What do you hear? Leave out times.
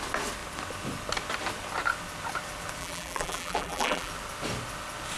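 Scattered light knocks and clicks of a small wooden nightstand cabinet as a toddler handles its door and rummages inside.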